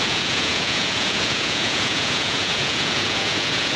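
White water of Bushkill Falls cascading over rocks at close range: a steady, loud rush of falling and splashing water.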